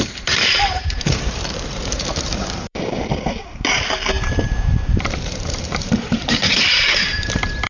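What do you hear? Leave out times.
Mountainboard riding: the board's wheels rolling over grass and the board knocking and grinding on a metal rail and kicker ramp, with a few sharp knocks from landings or impacts.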